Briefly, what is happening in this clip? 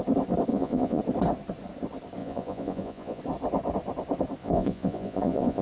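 Pencil rubbed rapidly back and forth over paper laid on a coin, taking a rubbing of its face.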